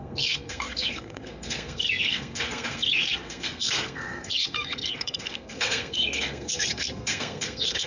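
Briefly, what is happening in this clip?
Budgerigars chirping and chattering close up: many short, high calls in quick, irregular succession.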